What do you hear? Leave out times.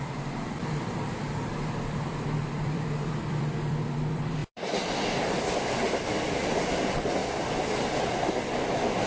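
Diesel railcar heard from inside the car. First its engine hums steadily.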